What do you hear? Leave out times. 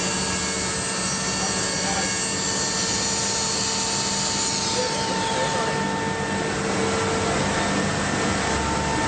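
HOMAG BAZ 32 CNC machining centre working a wooden panel.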